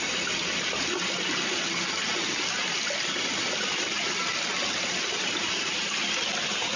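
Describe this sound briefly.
Kitchen tap running in a steady stream, the water splashing onto a rugged tablet held under it and into the sink.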